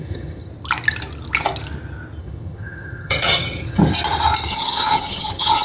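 Milk poured quietly from a ladle into a stainless steel bowl, then, from about three and a half seconds in, a metal spoon stirring the milk and yogurt, scraping steadily against the bowl.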